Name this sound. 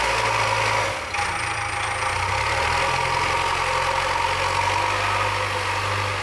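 backhoe loader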